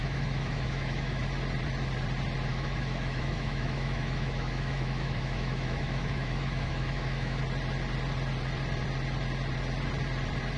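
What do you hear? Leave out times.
Boat engine running at a steady speed as a constant low drone, heard from on board the moving boat.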